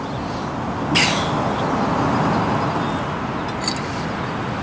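Steady outdoor background noise, with a short hiss about a second in and a couple of faint clicks near the end.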